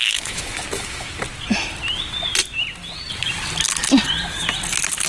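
Young bamboo branch shoots being snapped off by hand, a crackle of stalks and dry leaves at the start, then a few sharp separate snaps. Faint bird chirps come in the middle.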